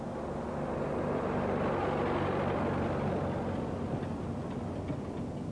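Engine noise: a steady low drone with a rushing noise on top that swells about one and a half seconds in and slowly eases off.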